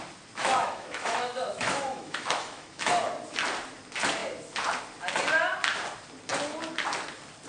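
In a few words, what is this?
dancers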